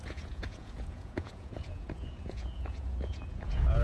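Running footsteps on pavement, about three steps a second, picked up by a handheld phone over a low rumble of wind and handling noise.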